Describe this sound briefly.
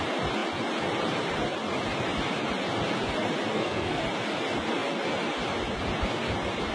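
Muddy floodwater from a flash flood rushing down a street after heavy rain: a loud, steady rush of water.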